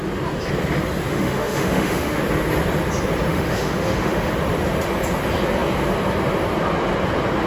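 Beijing Subway Line 10 train running steadily through the tunnel, heard from inside the passenger car. It makes a continuous low rumble of wheels on rail, with a faint steady tone and a few light clicks over it.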